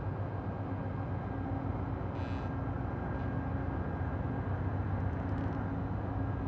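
Steady low rumble and hum of a distant diesel passenger train approaching the station, with a brief hiss about two seconds in.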